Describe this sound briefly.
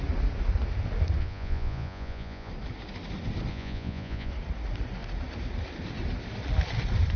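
Strong storm wind buffeting the microphone in gusts, a heavy low rumble that swells and eases, over the steady hiss of surf on the beach.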